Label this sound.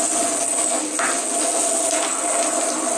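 spinning top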